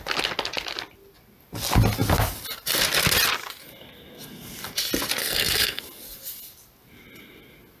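Pages of a Bible being flipped and turned, paper rustling in several quick bursts.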